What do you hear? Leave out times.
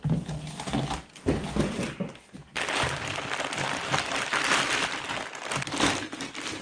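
Plastic packaging bag crinkling and rustling as a rear differential is lifted from its box and unwrapped.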